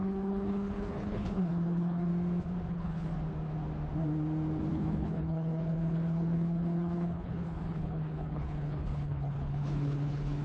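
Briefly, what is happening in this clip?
Race-prepared MINI's engine heard from onboard at racing speed. Its note climbs under acceleration and falls back several times with gear changes and corners.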